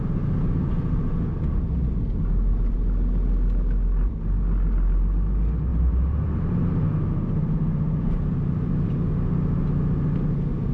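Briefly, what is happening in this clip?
1994 Dodge Ram's 5.9-litre 12-valve Cummins inline-six turbo diesel running, heard from inside the cab while plowing a driveway. Its pitch shifts up and down several times as the truck moves back and forth.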